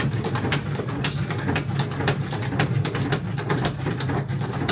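Long wooden paddle stirring a thick, sticky halva mixture in a large cauldron, with rapid irregular knocks and scrapes of the paddle against the pot over a steady low churning sound.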